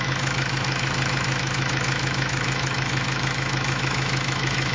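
Mercedes W203 C220 CDI diesel engine idling together with its electric radiator cooling fan: a steady, loud drone with a fast, even pulse.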